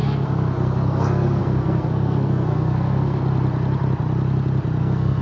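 Yamaha MT-09's three-cylinder engine running steadily, a low even engine note with no revving.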